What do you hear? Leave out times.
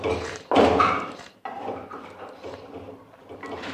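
A spatula stirring black chickpea curry in a nonstick pan, giving irregular scraping and knocking sounds.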